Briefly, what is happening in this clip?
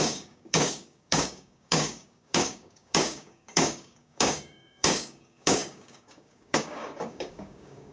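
Hammer blows on a welded 6 mm aluminium T-joint clamped in a bench vise, beating the upright plate over to break-test the fillet weld. A few scattered knocks come first.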